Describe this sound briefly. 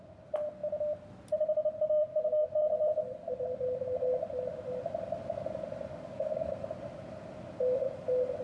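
Morse code (CW) signals on the 17-metre amateur band through a shortwave transceiver's speaker: several stations keying tones at slightly different pitches, overlapping, over steady band hiss, with a few sharp clicks. With the radio in split, this is callers answering the DXpedition station.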